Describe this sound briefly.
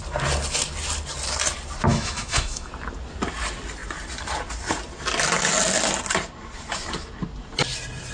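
Kitchen handling sounds: plastic cling film rustling and wooden cutting boards sliding and knocking on a countertop, with several sharp knocks.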